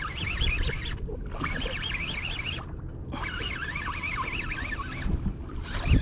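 Wind buffeting the microphone on a boat at sea, a steady low rumble that gusts louder near the end. High wavering chirps come over it in short runs with brief gaps.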